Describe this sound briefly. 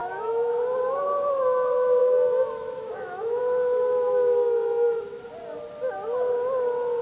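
A chorus of wolves howling: several long howls at different pitches overlap, each held and sliding up or down in places.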